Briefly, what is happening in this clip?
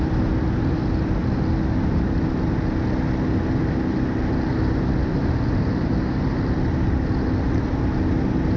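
BMW R1250GS Adventure's boxer-twin engine running steadily at cruising speed, heard from a camera mounted on the front of the motorcycle, under an even rush of wind and road noise.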